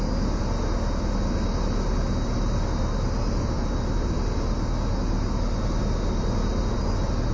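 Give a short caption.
Cessna 172's engine and propeller droning steadily in the cabin on final approach.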